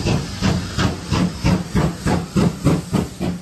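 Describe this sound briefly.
Steam locomotive pulling away.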